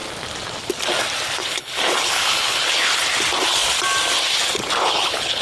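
Spiced chicken pieces sizzling in a hot metal karai, with the spatula scraping and clicking against the pan as it is stirred. The sizzle grows louder about a second in.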